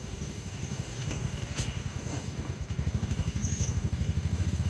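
A motor vehicle engine running with an even, rapid low pulsing that grows louder, then cuts off abruptly near the end.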